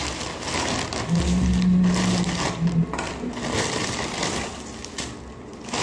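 Plastic packaging, a zip-lock bag and bubble wrap, crinkling and rustling irregularly as it is handled and pulled open. A brief low steady hum sounds about one and a half seconds in.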